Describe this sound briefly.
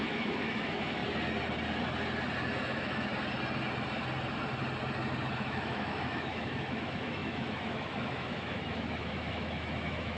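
Truck-mounted mobile rice mill running steadily at full work, its engine and milling machinery making a constant loud mechanical noise with a rattle as palay is milled into rice.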